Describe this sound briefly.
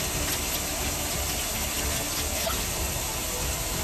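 Hands squishing and mixing a moist rice, broccoli and cheese casserole mixture over a steady low rumble.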